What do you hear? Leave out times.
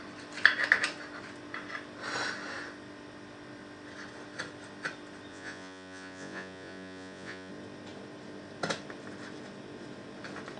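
A knife cutting into a cheesecake on a plate: faint scrapes and a few sharp clicks of the blade against the plate, over a steady low hum.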